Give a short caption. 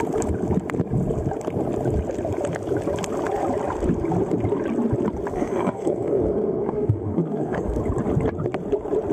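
Muffled rush of moving water and air bubbles picked up by a submerged waterproof camera's microphone, with frequent small pops and crackles.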